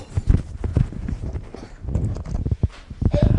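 Footsteps going down an indoor staircase in sneakers: a quick, irregular run of thuds on the treads.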